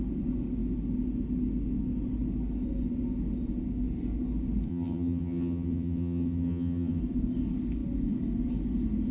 El Raval, Barcelona, Spain - atelier resonance
moving around room with telinga stereo mic. Bass resonances of the ambient noise around.
This is a sound from the Raw Materials performance and video: part of
España, European Union